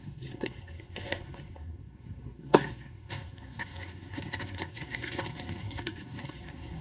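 Wet handling sounds of a freshly caught climbing perch gripped in the hand: scattered small wet clicks and ticks, with one sharp snap about two and a half seconds in.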